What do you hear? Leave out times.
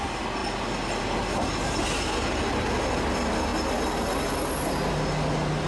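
JR Shikoku diesel railcar approaching and pulling into the station.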